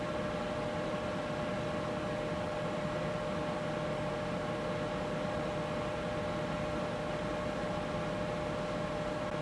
вулиця Поштова, Костянтинівка, Донецька область, Украина - Звуки работы кондитерской фабрики КОНТИ
Вечерняя улица, вторая смена на Конти, работа фабрики